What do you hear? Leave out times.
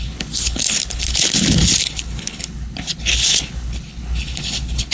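Trading card pack wrappers being torn open and crinkled: a string of short rips and crackles.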